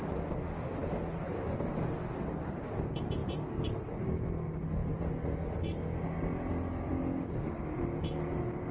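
Modified Bajaj Pulsar 150 scrambler's single-cylinder engine running steadily under way, buried in heavy wind and road noise on a helmet chin-mounted action camera's built-in microphone. The engine note shifts in pitch over the last few seconds, and a few short clicks cut through.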